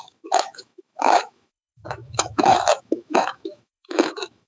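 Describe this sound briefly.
Close-miked biting and chewing of crumbly white chalk-like lumps.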